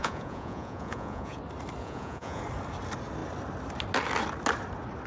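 Skateboard on smooth pavement: a hard clack as the board lands just after the start, a lighter clack half a second later, and the wheels rolling. Near the end come another tail pop, a short scrape and a sharp clack as the board comes down again.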